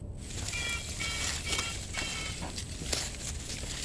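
A run of about six faint short chirps in the first half, over light rustling and a low steady hum.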